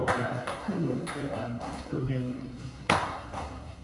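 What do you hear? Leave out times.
Table tennis rallies: the ball clicks back and forth off the paddles and the wooden tabletop in several runs of quick hits, with short pauses between points.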